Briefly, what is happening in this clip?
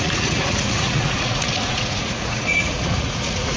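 Steady outdoor background noise: a low rumble under a hiss, with a faint knock or two.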